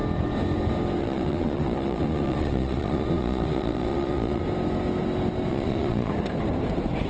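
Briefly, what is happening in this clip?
SodiKart GT4 rental kart's 270cc single-cylinder four-stroke engine running at speed, heard onboard.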